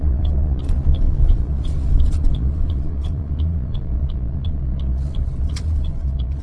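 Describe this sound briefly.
Car cabin sound while driving: a steady low road and engine rumble.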